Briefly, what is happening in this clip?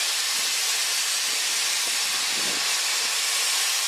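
CNC plasma cutter's 120 A arc hissing steadily as it cuts 14 mm steel plate.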